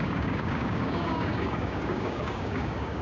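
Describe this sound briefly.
A dense fireworks barrage: rapid crackling bangs that run together into a continuous rumble.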